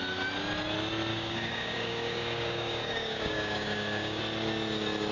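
Engine of a lifted SUV on oversized tractor-tread mud tyres, pulling hard under load as it climbs a steep sandy slope. The engine note rises slowly, holds steady, then edges up again near the end.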